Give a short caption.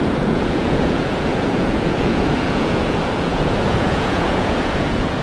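Ocean surf breaking and washing up a sandy beach in slow surges that swell and ease, with wind rumbling on the microphone.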